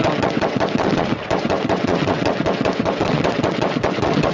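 Rapid gunfire from other shooters on the range mag dumping: a fast, uneven string of shots, several a second, fired as fast as the triggers can be pulled.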